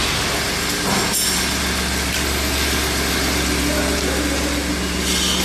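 A 2016 Ford F-150's 3.5L EcoBoost twin-turbo V6 idling steadily.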